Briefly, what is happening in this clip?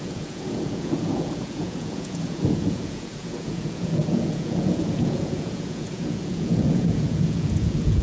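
Rolling thunder from a night thunderstorm: deep rumbles that swell and fade several times.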